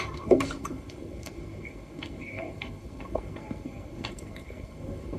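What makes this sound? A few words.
spoon and bowl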